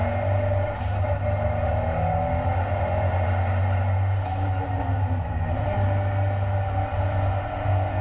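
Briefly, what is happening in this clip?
Ford Escort Mk2 Cosworth race car's engine running hard at racing speed, heard from inside the cabin, its pitch rising and falling as the revs climb and drop.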